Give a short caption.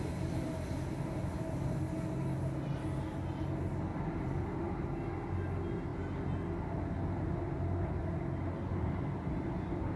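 Delhi Metro Blue Line train heard from inside the carriage while running at speed: a steady rumble of wheels on the rails and running gear.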